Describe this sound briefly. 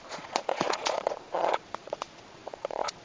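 Wood campfire crackling, with irregular sharp pops and snaps and a few short hissing rushes as the fire is stoked and flares up.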